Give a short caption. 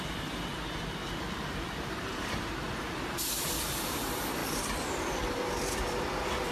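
Virgin Trains Class 390 Pendolino electric train running slowly alongside the platform, a steady rumble of wheels and traction.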